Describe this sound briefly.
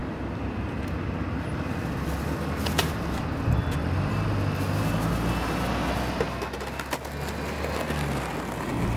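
Skateboard wheels rolling on a concrete sidewalk, with passing traffic.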